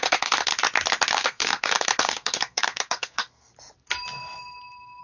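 Hands clapping in quick applause for about three seconds. About four seconds in, a pug presses a chrome desk bell with its paw: one ding that rings on and fades.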